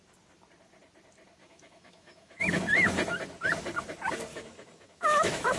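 Nursing puppies give short high squeaks and whimpers while suckling, mixed with a dog's panting. The sounds start about two seconds in and come in two spells.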